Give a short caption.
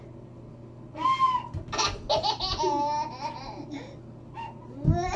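A toddler giggling in about five separate bouts of quick, choppy laughter. Dull thumps of bare feet dancing on the floor come in between.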